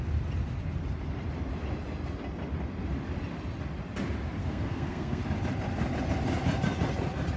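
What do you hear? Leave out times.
Double-stack container freight train rolling past at close range: the steady noise of its wheels on the rails, with a few sharp clicks.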